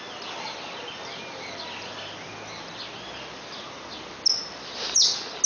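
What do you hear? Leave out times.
Small songbirds chirping: sharp, high calls that each sweep quickly downward.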